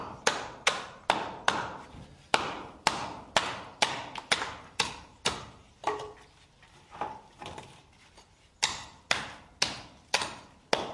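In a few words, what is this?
hammer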